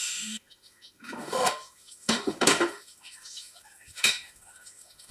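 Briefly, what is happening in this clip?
Kitchen cooking sounds.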